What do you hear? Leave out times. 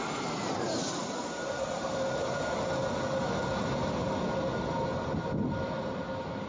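Jet airliner engines: a steady whine of several tones over a rushing noise.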